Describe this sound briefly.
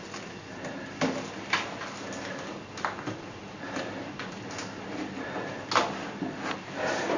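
Masking tape being handled and pressed into place: scattered soft rustles and taps.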